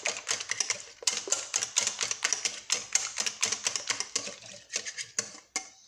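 Metal wire whisk beating batter in a glass bowl: rapid, irregular clicking and tapping of the wires against the glass, several strokes a second, with a brief pause near the end.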